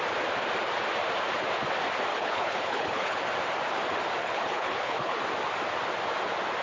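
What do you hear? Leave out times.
Steady rush of flowing water.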